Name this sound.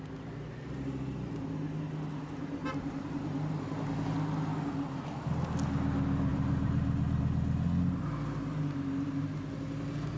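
car engine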